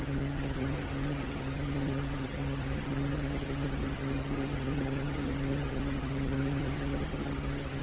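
Walk-in freezer's Bohn evaporator unit running: its fans give a steady hum over an even rush of air, with an unsteady low rumble underneath.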